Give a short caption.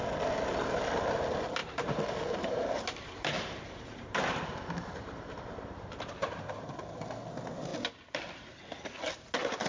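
Skateboard wheels rolling on pavement, broken by several sharp clacks of the board popping and landing.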